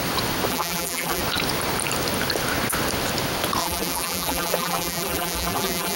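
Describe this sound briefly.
Person chewing gummy bears.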